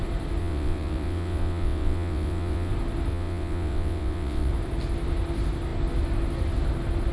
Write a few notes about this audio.
(binaural recording) recorded in front of a laundry. hum of commercial washing machines. employees talking a bit. (roland r-07 + luhd PM-01 bins)